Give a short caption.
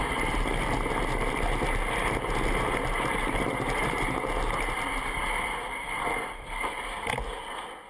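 Mountain bike rolling fast over a dirt singletrack: a steady rush of wind buffeting the microphone mixed with the rattle of the bike over the trail.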